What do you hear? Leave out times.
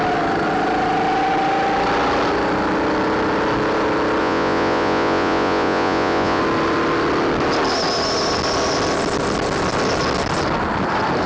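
Racing kart engine heard onboard at racing speed, its pitch rising slowly as it pulls out of corners and easing off in between, over steady rushing noise.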